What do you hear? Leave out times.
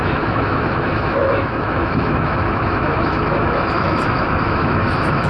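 Cabin noise inside a moving bus.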